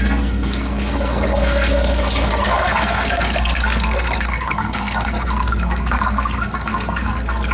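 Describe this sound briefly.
Water pouring and splashing over chitterlings in a stainless steel pan, in two long spells.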